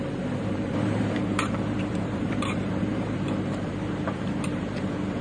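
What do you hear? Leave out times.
Steady mechanical hum, as of a running motor or fan.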